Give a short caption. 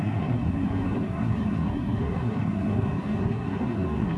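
Steady cabin noise inside a Boeing 737-800 climbing after takeoff: the rumble of its CFM56-7B turbofan engines with several steady humming tones, unchanging throughout.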